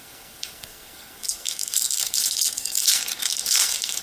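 A foil hockey card pack's wrapper being torn open and crinkled in the hands: a dense crackling that starts about one and a half seconds in and runs nearly to the end.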